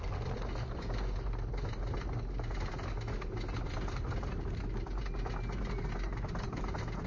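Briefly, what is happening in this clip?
Wooden roller coaster train climbing its chain lift hill: the lift chain runs with a steady clanking rattle, with a constant stream of clicks over a heavy low rumble.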